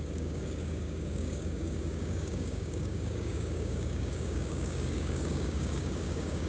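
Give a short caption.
Formation of North American T-6 Texan trainers, their radial piston engines droning together in the air.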